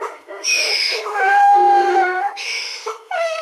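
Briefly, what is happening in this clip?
Miniature donkey braying: a long hee-haw in which drawn-out low calls alternate with short, high, wheezy in-breaths, several times over.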